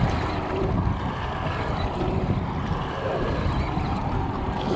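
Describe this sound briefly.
Wind and sea noise around a small open boat.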